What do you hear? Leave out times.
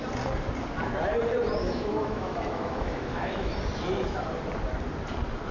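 Street ambience: people talking nearby and footsteps clicking on brick paving.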